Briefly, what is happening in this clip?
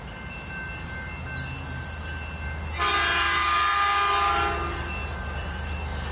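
An approaching Amtrak passenger train sounds its multi-note horn in three long blasts, the last the loudest, over a low rumble that builds as the train nears.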